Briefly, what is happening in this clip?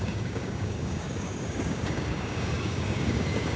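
Norfolk Southern double-stack intermodal freight train rolling past: a steady rumble of wheels on rail.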